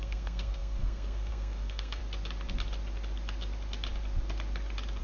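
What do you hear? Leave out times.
Typing on a computer keyboard: a quick, irregular run of quiet key clicks, with a few heavier key thumps, over a faint steady low hum.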